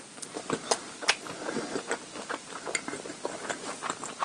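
A person chewing a bite of pan-fried chili frankfurter close to the microphone: a string of small, irregular moist clicks of mastication.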